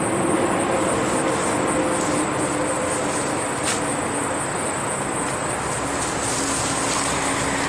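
Crickets chirping in a steady, high-pitched chorus over a faint background rumble, with a single sharp click about halfway through.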